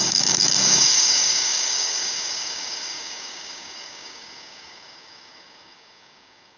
Sound effects > Other
My own sound clicking effect with some reverb and delay
guess2, guess1, guess